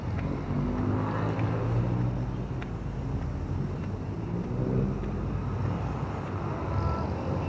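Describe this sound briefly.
Road traffic passing below a pedestrian footbridge.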